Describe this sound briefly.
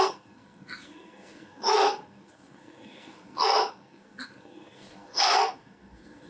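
A person's sharp, forceful exhalations, the breathing of someone working hard through a cardio exercise.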